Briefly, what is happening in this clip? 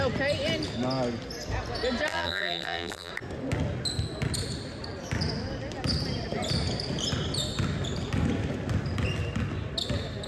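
Basketball game play on a hardwood gym floor: a ball being dribbled with repeated bounces, sneakers squeaking sharply, and players' and spectators' voices in the gym.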